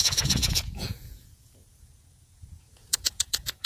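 A person making quick mouth-click calls to summon rottweiler puppies: a rapid run of sharp clicks in the first second, then a quiet stretch, then about eight evenly spaced clicks near the end.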